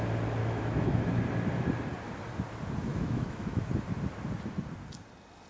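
A motor vehicle's engine running close by: a low steady hum with an uneven rumble, which drops away about four and a half seconds in, leaving quieter street ambience.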